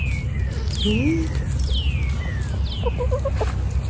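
Hens calling softly as they forage: a low rising call about a second in and a short run of quick clucks past the three-second mark. Over them, a high whistled note that falls in pitch repeats four times, about once a second.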